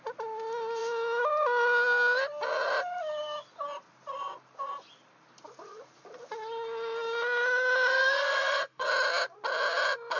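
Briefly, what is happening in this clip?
Several hens clucking and cackling close by, in bouts of loud calls, several of them long and drawn out with a rising pitch, with short quieter gaps between bouts.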